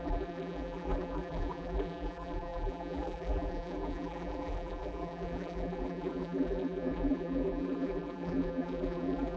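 Old MÁV passenger carriage rolling along the track: a steady, even rumble of wheels and running gear, heard from inside its toilet compartment.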